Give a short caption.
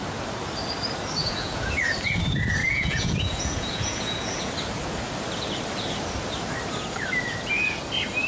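Small songbirds chirping and singing, many short high calls and trills over a faint outdoor hush.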